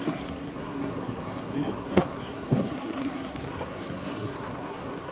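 Steady hum of a car engine and street traffic, with two short knocks about two and three seconds in.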